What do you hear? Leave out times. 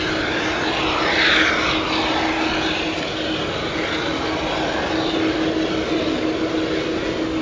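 Boeing 787-8 airliner's jet engines running at low power on the ground during pushback.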